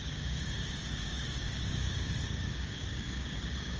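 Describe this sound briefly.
Steady forest ambience: insects keep up a continuous high drone, over an uneven low rumble.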